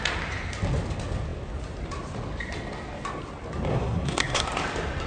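Badminton rally: a shuttlecock struck back and forth by rackets in sharp cracks, with a quick burst of hits and taps near the end. Shoes squeak briefly on the court floor in between.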